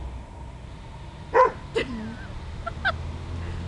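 Dog giving a loud, sharp bark, then a second shorter bark with a falling tail half a second later, and two small yips about a second after that.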